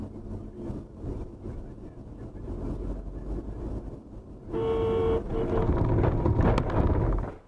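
Vehicle engine and road noise, then a car horn about five seconds in: one long blast and a short second toot. A loud rough noise with a sharp knock follows, then the sound cuts off suddenly.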